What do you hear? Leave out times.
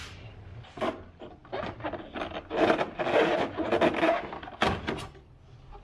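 Hard plastic radiator cover panel being unclipped and pulled free: clicks and knocks of plastic clips.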